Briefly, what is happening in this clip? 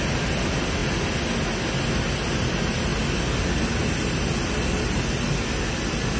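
B&C industrial 300 lb-load washer-extractor in its high-speed final spin: the belt-driven drum, pulley and motor run with a steady, loud whir and rush.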